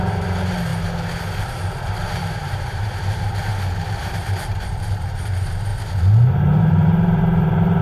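Ford Mustang's engine on the move under heavy wind noise on the microphone. The engine eases off about half a second in, then climbs in pitch and pulls again near the end.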